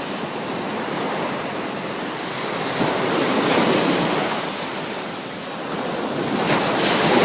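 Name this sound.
ocean surf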